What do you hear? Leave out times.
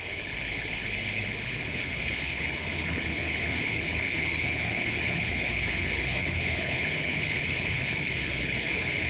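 Three Mercury FourStroke outboard engines running at low speed as the boat is manoeuvred on joystick control, with water churning at the stern.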